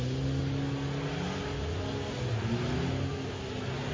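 An off-road 4x4 SUV's engine revs up and down as the vehicle works through deep mud, with its pitch wavering and rising and falling.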